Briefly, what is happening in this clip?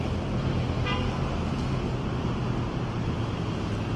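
Road traffic passing beside the promenade.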